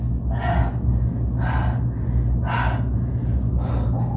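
A man breathing hard through his mouth, short hissing breaths about once a second, the reaction of a mouth burning from a very spicy hot sauce. A steady low hum runs underneath.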